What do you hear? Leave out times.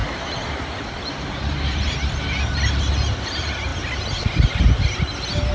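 Outdoor ambience.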